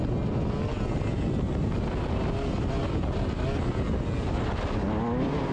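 Yamaha YZ125 two-stroke dirt bike engine running under throttle during a wheelie, its pitch rising and falling, with a sharper climb about four and a half seconds in. Heavy wind rush on the helmet-mounted microphone.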